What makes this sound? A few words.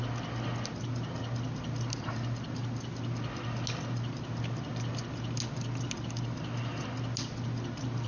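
lock pick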